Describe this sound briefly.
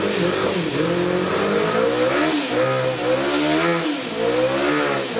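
1990 Yamaha FZR250's high-revving 250 cc inline-four engine being blipped on the throttle.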